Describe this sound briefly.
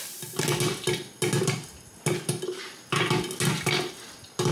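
Popcorn kernels popping in a hot oiled pan under a glass lid.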